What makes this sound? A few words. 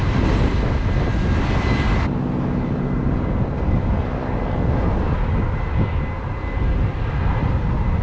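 combine harvester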